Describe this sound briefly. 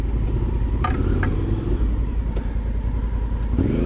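Adventure motorcycle engine running along a rough dirt single-track trail, with a steady low rumble and revving up and easing off several times. A few sharp knocks from the bike going over the rough ground.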